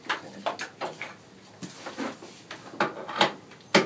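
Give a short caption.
A string of short metallic clicks and light knocks from A/C manifold gauge hoses being handled and their couplers fitted onto the service ports.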